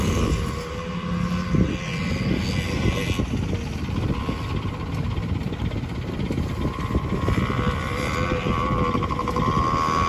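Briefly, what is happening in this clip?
Small 50cc kids' dirt bike engines, a Yamaha PW50 and a Honda XR50, buzzing steadily as they ride around the track.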